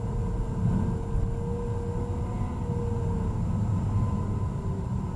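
Car driving, heard from inside the cabin: a steady low rumble of tyres and engine.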